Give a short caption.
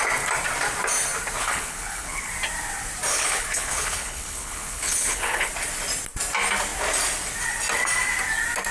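Steel transmission parts and hand tools clinking and tapping as they are handled in an open truck gearbox case.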